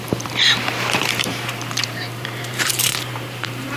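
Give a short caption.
Close handling noise of a plastic camcorder being turned over and fingered: irregular clicks, taps and crackles of plastic.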